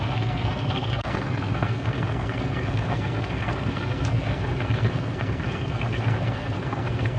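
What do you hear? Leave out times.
Whole chicken deep-frying in a pot of hot oil: a steady sizzle and bubbling of the oil, over a steady low hum.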